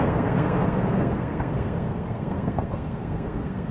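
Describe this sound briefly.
A long roll of thunder over steady rain.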